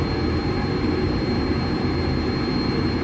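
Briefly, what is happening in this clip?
Steady machine drone from a 2,000-watt laser cutting machine and its running equipment.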